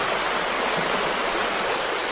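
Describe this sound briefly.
A stream's water flowing steadily in an even rush.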